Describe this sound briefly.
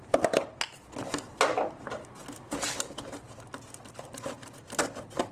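Irregular plastic clicks and knocks of a headlight wiring connector being worked loose and unplugged by hand.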